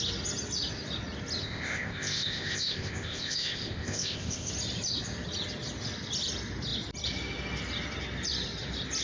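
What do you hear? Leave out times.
Many small birds chirping and twittering without pause.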